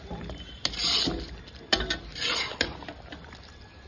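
Steel spatula scraping and clinking against a large black kadai as thick chicken fry is stirred: a few scraping strokes with sharp clinks about one, two and three seconds in, then quieter.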